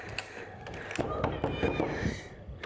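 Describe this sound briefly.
A string of scattered clicks and knocks.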